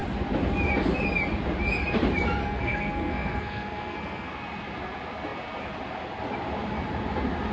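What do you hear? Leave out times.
Cabin running sound of a JR Central 211 series 5000-subseries electric train at speed: a steady rumble of wheels on rail.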